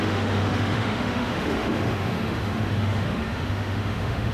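Diesel railcar engine running with a steady low hum under a broad rushing noise, slowly fading.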